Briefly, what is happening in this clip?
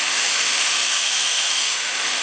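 Homemade multi-cam, rocker-arm machine running at high speed.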